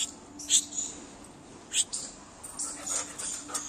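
American Pit Bull Terrier panting in short, sharp breaths, about five in a few seconds, with a faint low whimper underneath.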